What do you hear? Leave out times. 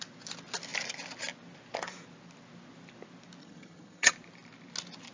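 A small cardboard dice box being cut through its tape and opened by hand: scattered light clicks and scratchy rustles.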